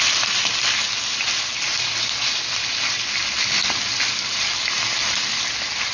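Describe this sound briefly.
Raw chicken pieces with garlic and ginger sizzling in hot oil in a non-stick wok, stirred with a silicone spatula, with occasional sharp taps and scrapes of the spatula on the pan.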